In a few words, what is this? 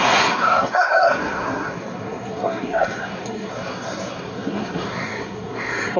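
rooster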